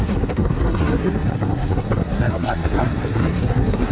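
Heavy wind buffeting the microphone on the bow of a moving boat. Near the end there are a few short laughs.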